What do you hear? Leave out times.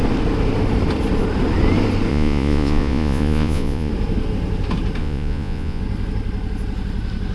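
Suzuki V-Strom DL650 XT's 645 cc V-twin engine running on the move.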